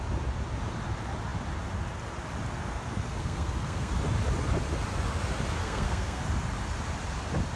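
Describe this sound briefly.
Floodwater rushing steadily over a road, with gusts of wind buffeting the microphone.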